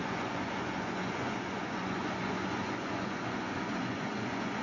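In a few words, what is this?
truck engine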